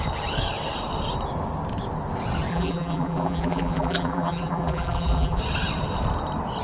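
Spinning reel being cranked to retrieve line, its gears whirring with some ticking in stretches, over a steady low rumble.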